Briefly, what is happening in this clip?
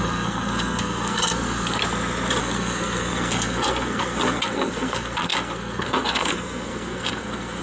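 JCB 3DX backhoe loader's diesel engine running steadily as the backhoe bucket digs into rocky soil, with loose stones scraping and clattering against the steel bucket in sharp, irregular clicks and knocks.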